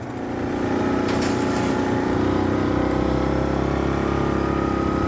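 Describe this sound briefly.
Four-wheeler ATV engine idling.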